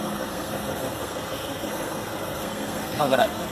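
Steady hum of a vehicle engine idling, holding an even level throughout.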